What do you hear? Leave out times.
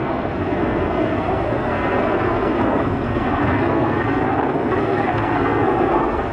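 Sikorsky S-64 Skycrane firefighting helicopter in flight, its main rotor and twin turbine engines giving a loud, steady rumble with a faint high turbine whine.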